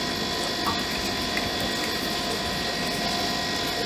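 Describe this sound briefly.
Steady background hum made of several fixed whining tones over a low rumble.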